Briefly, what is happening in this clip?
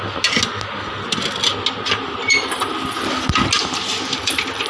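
Water splashing in a metal pot as a small child's hand grabs at live fish in it.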